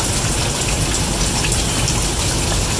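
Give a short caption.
Steady light rain falling, with fine patter of drops.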